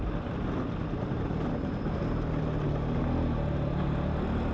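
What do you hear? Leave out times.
Two-stroke LML NV scooter engine running under way in traffic, its note rising and falling with the throttle.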